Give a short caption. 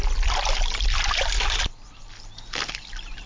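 Shallow muddy water splashing and sloshing as a person wades barefoot in a ditch and gropes through it with her hands for fish.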